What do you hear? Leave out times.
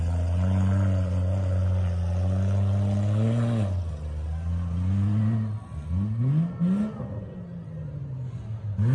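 Demolition derby mini trucks' engines revving hard and dropping back, again and again, as the trucks ram and spin their wheels.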